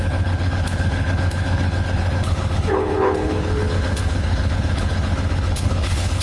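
Amtrak GE P32-8 diesel locomotive idling at a standstill with a steady low drone. A short horn note sounds about two and a half seconds in, and a brief hiss comes near the end.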